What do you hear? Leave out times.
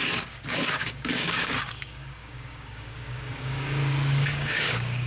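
Handling noise inside a refrigerator compartment: several short bursts of rustling and scraping as a hand touches the plastic liner, over a steady low hum.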